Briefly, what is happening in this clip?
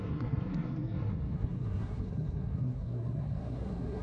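KTM 1290 Super Adventure S V-twin engine running under way, heard from a camera on the bike.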